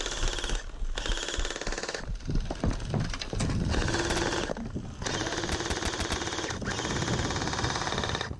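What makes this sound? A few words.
gel blaster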